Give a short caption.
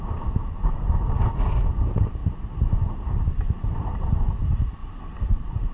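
Wind buffeting the microphone in uneven gusts, swelling and dropping throughout.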